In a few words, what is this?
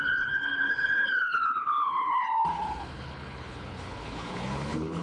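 siren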